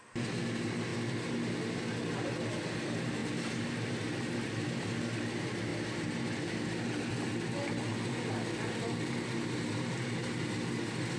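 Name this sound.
boiling curry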